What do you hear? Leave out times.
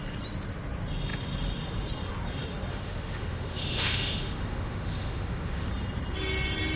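Outdoor ambience: small birds chirping.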